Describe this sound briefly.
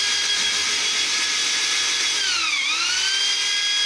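Corded electric hand drill spinning a foam polishing pad against a plastic headlight lens.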